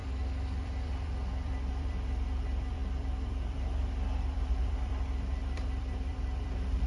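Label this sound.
car engine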